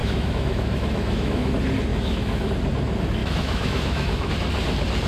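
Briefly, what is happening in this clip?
Hose spraying water over a row of milker units (claws, liners and milk hoses), a steady hiss of spray over the continuous low hum of the milking system running.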